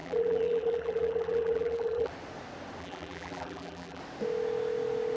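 Telephone ringback tone heard through a phone: a single steady tone sounding twice, each about two seconds long with a two-second gap, as an outgoing call rings at the other end.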